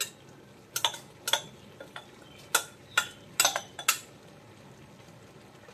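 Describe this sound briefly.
A steel spoon clinks against a ceramic bowl and a cast-iron kadai as ground coconut masala is scraped into the pan and stirred through chicken.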